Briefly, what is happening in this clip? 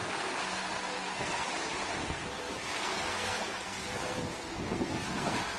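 Small sea waves breaking and washing up a sandy beach in a steady rush, with wind buffeting the microphone.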